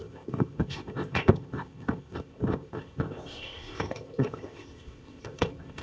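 Irregular light clicks and knocks of hands handling the plastic air-filter housing, intake hose and an electrical connector in a Volkswagen Amarok's engine bay, over a low steady hum.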